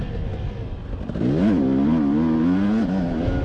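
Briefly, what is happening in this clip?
Dirt bike engine revving up and down through the gears while riding, over heavy wind rumble on the microphone.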